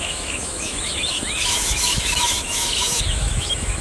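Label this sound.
pot scrubbing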